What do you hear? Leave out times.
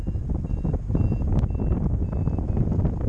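Wind buffeting the microphone of a camera in paraglider flight, with a variometer's string of short, high beeps over it, the sound it makes in rising air.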